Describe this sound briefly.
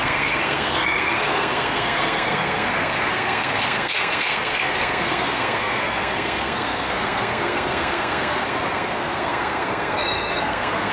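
A vehicle in motion.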